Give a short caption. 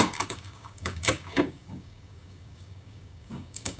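Paper strips being handled and pressed down onto card: short crisp rustling, clicking bursts, four of them with quiet gaps between.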